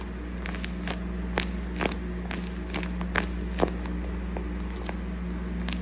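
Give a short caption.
A paper squishy wrapped in clear tape, squeezed and pressed in the hands.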